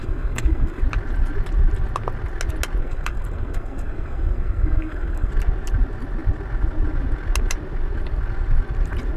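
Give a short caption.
Eating at a table.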